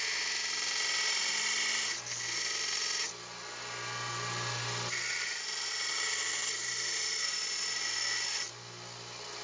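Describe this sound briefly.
A small bench belt sander runs with a steady motor hum while a high-carbon steel knife blade is ground on its narrow belt to put in the bevels. The grinding hiss swells and drops again and again as each pass of the blade starts and stops.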